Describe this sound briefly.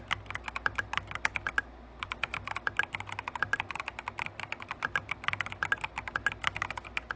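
Typing on a YunZii CoolKiller CK98 mechanical keyboard fitted with Polar Bear Ice Blade switches.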